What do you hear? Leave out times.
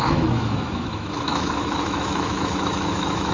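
Scania 113 360 truck's diesel straight-six idling steadily.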